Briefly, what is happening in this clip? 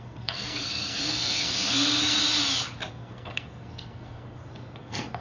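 DeWalt 18V cordless drill-driver backing out hinge screws.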